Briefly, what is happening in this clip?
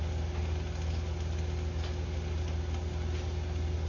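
Covered frying pan of broccoli and beef cooking on an electric stove: faint scattered pops and ticks over a steady low hum.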